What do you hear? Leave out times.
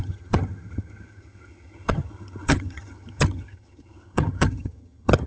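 A barrage of firework canister shells going off.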